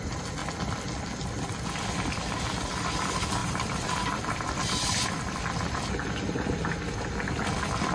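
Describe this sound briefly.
Pot of kimchi stew bubbling on the stove.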